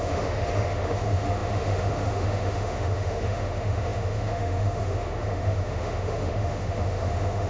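A steady low rumble, even throughout, with no rhythm, clicks or sudden events.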